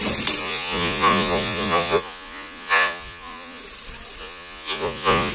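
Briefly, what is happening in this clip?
Chopped onion frying in oil in a stainless steel pot with a steady sizzle, stirred with a wooden spoon that clicks and knocks against the pot.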